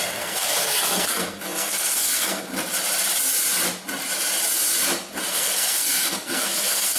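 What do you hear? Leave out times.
Angle grinders cutting through confiscated metal motorcycle exhaust mufflers, a loud grinding that keeps dipping as the discs bite and ease off.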